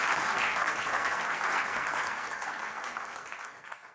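Audience applauding, with a dense patter of many hands clapping that fades away toward the end and then cuts off.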